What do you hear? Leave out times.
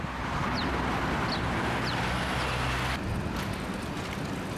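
City street traffic: cars driving past, with wind on the microphone.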